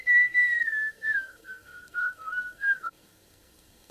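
A woman whistling idly through pursed lips: a short string of notes that drifts downward in pitch, then stops about three seconds in.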